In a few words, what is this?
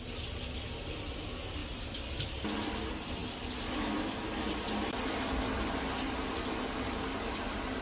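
shower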